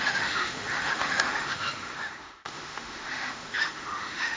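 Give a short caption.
A flock of geese honking, many calls overlapping continuously, with a few sharp clicks.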